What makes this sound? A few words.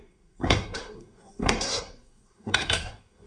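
hammer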